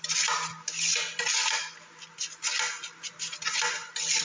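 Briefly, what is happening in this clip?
Steel putty knives scraping and clinking against each other as grey wood putty is worked off one blade onto the other.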